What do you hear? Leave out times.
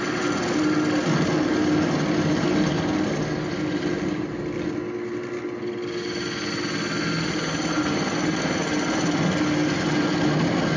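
Wood lathe spinning a spalted beech bowl blank with a steady motor hum.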